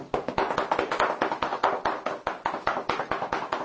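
Quick, even patting on a cat's back with a pair of red paddles, about six soft slaps a second.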